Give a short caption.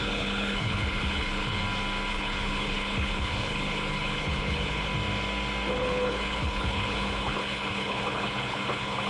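Elegoo Centauri Carbon 3D printer running its first-power-on self-check: a steady machine hum with several held tones as its stepper motors drive the bed and print head, the motor sound shifting as moves start and stop.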